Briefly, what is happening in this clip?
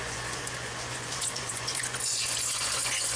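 Egg frying in hot oil in a cast iron skillet.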